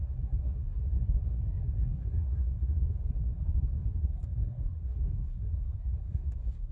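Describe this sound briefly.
Steady low rumble of a car driving along a highway, heard from inside the cabin.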